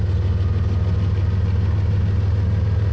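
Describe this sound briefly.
Diesel freight locomotives running with a loud, steady low engine drone.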